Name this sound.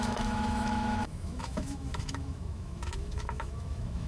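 machine hum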